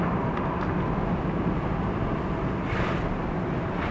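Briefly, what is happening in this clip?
Steady outdoor airport apron noise: a low rumble and hiss with a faint hum, and a few faint ticks. The parked Airbus A321's engine is covered, so the rumble is not its own engines running.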